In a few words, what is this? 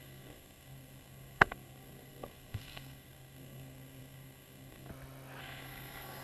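mouse click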